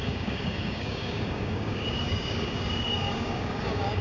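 Double-stack container freight train rolling past close by: a steady rumble of steel wheels on rail. A thin high wheel squeal comes in about halfway through.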